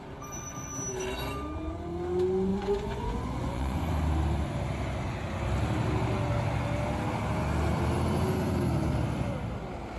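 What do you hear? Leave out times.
Peterbilt 520 garbage truck with a McNeilus ZR automated side-loader body at work. The diesel revs up and down as the hydraulic arm runs, and a run of sharp knocks and bangs comes as a cart is lifted and emptied, with air-brake hisses.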